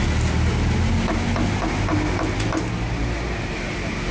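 A meat cleaver chopping poached chicken on a thick round wooden chopping board: about six quick knocks, roughly three a second, over a low background rumble.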